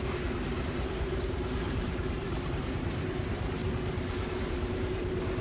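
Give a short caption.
Diesel engine of a wooden fishing boat running steadily at idle, a constant low hum over a rapid low pulsing.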